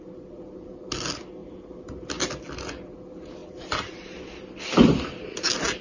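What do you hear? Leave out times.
Kitchen knife cutting through pineapple rind and flesh and knocking on a plastic cutting board: irregular cutting strokes and taps, with a faint steady hum underneath.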